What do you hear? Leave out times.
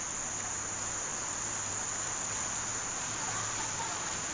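Insects buzzing in a steady, high-pitched, unbroken drone.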